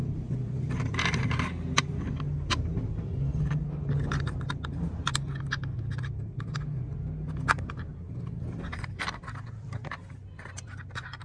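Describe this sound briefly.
Hard plastic clicks, rattles and scrapes of a toy train's locomotive, passenger car and coal tender being set onto plastic track and coupled by hand, over a low steady rumble.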